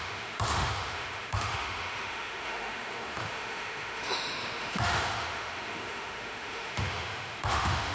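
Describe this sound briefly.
A basketball bouncing on a hardwood gym floor: a dozen or so sharp thuds at uneven intervals, each echoing through the large hall.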